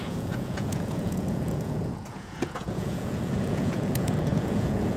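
A campfire fanned with a pocket bellows: a low rushing of air and flame in two long blows, with a short break about two and a half seconds in. Over it the burning wood crackles with sharp pops.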